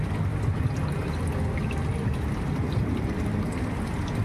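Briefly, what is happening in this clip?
Steady rushing and bubbling of water from a fish-spa tank's aeration and circulation jets, over a low, even rumble.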